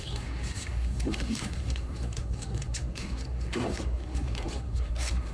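Origami paper being folded and creased by hand, rustling faintly with a few soft crackles.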